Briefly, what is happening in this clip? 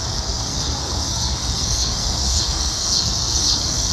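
Insect chorus.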